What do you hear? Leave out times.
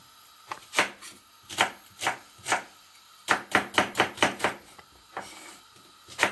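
Kitchen knife chopping an onion on a wooden cutting board: irregular sharp knocks, some single and some in quick runs.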